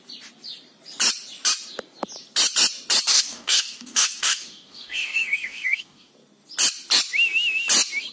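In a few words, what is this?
lorikeet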